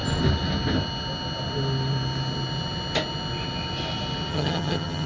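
Subway train standing at an elevated station: steady electrical hum with a few fixed whining tones from the car's equipment, and one sharp click about three seconds in.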